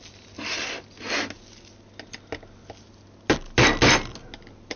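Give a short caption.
Hammer striking a screwdriver set in the screws of a rotator's motor mounting plate to shock them loose.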